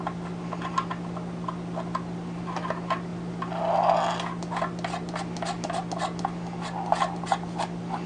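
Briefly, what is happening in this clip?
Plastic parts of a Reef Octopus Regal protein skimmer being handled and fitted together by hand.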